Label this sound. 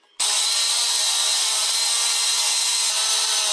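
food processor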